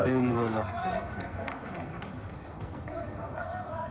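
A man's voice, loud and drawn out, in the first second. After it comes a low murmur of distant voices.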